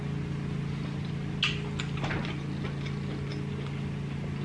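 Mouth sounds of chewing seafood: a few short wet clicks and smacks, the sharpest about one and a half seconds in. They sit over a steady low background hum.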